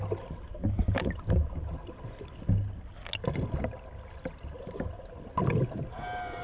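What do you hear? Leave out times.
Underwater sound picked up through a camera's housing.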